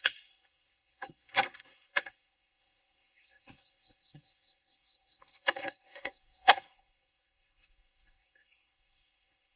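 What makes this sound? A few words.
wood chopping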